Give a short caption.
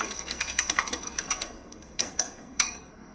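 Metal wire whisk beating a thick hung-curd dressing in a glass bowl.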